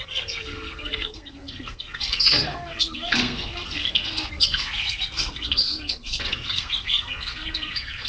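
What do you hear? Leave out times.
A flock of white Java sparrows chirping continuously, many short overlapping calls.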